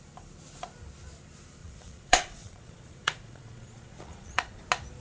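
Sharp clicks and knocks of a cylinder head cover being pressed and seated onto an engine's head by hand: one loud knock about two seconds in, then three lighter ones near the end.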